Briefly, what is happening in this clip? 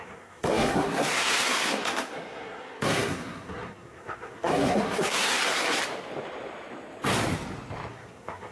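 Five-ball Roman candle firing its shots.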